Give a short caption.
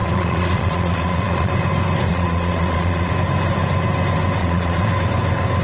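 CSX diesel freight locomotives running steadily at track speed, heard from a car pacing alongside: a constant low engine drone with a steady high whine over it.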